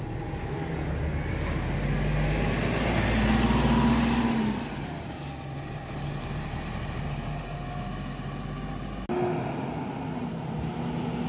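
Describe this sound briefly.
Heavy road traffic, buses and trucks, passing on an expressway exit road with diesel engines running.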